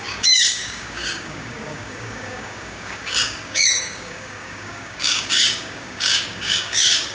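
Sun conures giving short, high, harsh calls, about nine in all: a loud one about half a second in, two more around three and a half to four seconds, and a quick run of five in the last three seconds.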